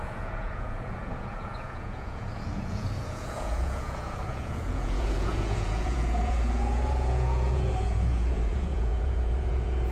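Low rumble of a passing motor vehicle, building about three and a half seconds in and holding to the end, with a faint rising whine in the middle.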